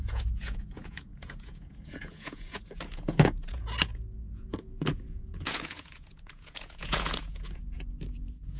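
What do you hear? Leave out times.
Crinkling and rustling of plastic packaging with items being handled, broken by several sharp knocks and clicks.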